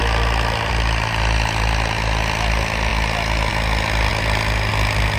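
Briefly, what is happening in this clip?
Massey Ferguson tractor's diesel engine running steadily while pulling an implement across a tilled field.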